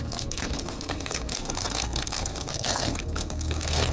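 A hockey card pack's wrapper being torn open and crinkled by hand: a dense run of crackling that starts about half a second in.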